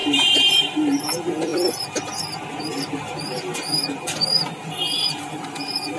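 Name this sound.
pigeon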